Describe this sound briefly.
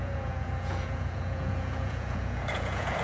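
Kobelco excavator's diesel engine running steadily, with a thin whine that wavers in pitch as it works.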